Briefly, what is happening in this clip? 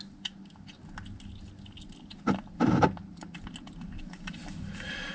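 Kitten eating soft pâté-type cat food from a plastic bowl: a long run of small wet chewing and smacking clicks, with a few louder knocks.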